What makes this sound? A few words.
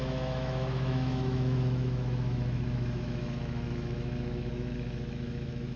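lawn mower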